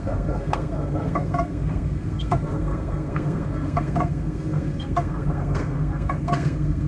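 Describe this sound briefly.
Spectral MM milling machine's steady low hum.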